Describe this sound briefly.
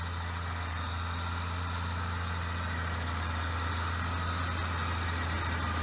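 John Deere 4250 tractor's six-cylinder diesel running steadily under load while mowing hay, with its mower running. The sound grows gradually louder as the tractor comes closer.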